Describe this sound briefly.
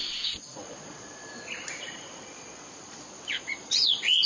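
A bird calling in three bursts of rapid, repeated down-slurred whistled notes.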